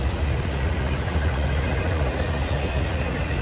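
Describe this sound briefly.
Norfolk Southern freight train rolling past, a steady low rumble of its wheels on the rails.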